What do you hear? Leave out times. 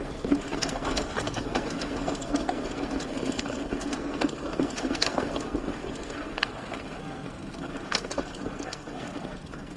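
Electric bike motor running steadily under load with a constant whine, while the bicycle rattles and clicks over a bumpy trail.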